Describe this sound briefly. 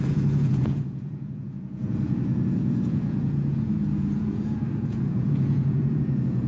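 Cabin sound of a 2009 Nova Bus LFS under way: its Cummins ISL diesel engine drones steadily.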